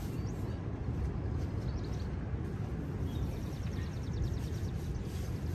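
Wind buffeting the microphone outdoors: a steady rushing rumble, heaviest in the low end. Partway through, a faint high trill of about ten quick notes a second sounds over it.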